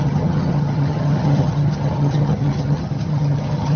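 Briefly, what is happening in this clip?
Cabin running noise of a KiHa 189 diesel railcar at about 105 km/h: a steady low rumble of the engine and wheels on the rails, with faint clicks scattered through it.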